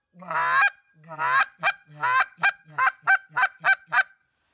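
Goose call blown by hand to imitate Canada goose honking: a run of about ten two-note honks, each breaking from a low note up to a high one, getting shorter and quicker towards the end.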